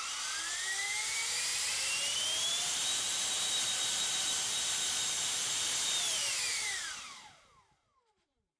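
90 mm electric ducted fan with a five-blade rotor, driven by a GoolRC 4082 1900 kV in-runner brushless motor on 8S, run up to full throttle: a loud whine rising in pitch over about three seconds. It holds steady at full power, drawing over 120 A and making about 3.7 kg of thrust, for about three seconds, then falls in pitch as it spins down and stops near the end.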